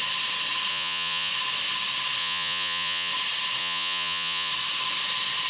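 Milling machine spindle running with a small end mill cutting into a stainless steel rod: a steady high-pitched whine over a continuous hiss.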